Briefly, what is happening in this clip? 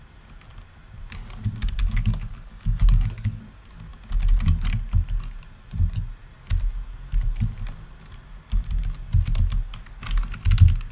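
Typing on a computer keyboard: quick, irregular keystrokes in runs.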